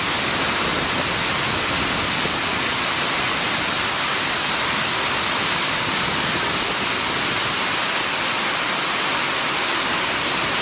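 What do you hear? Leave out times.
Air New Zealand Boeing 787-9's Rolls-Royce Trent 1000 engines at takeoff thrust.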